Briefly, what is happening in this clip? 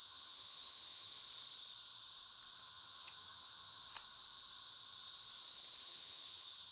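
Chorus of thousands of 13-year periodical cicadas.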